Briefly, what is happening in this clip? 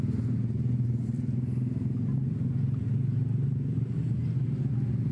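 A small engine running steadily at one constant speed, a low, even hum.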